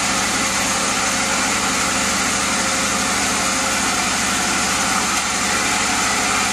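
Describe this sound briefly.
Band sawmill running steadily while sawing a slab from a burl log: an even mechanical hum with several steady tones.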